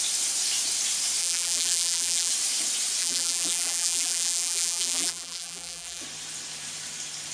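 Pieces of wild boar meat sizzling in hot lard in a frying pan, a steady hiss. It turns suddenly quieter about five seconds in.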